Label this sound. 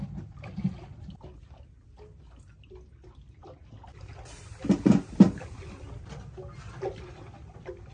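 wood stove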